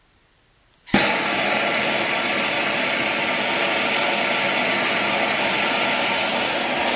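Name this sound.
gas torch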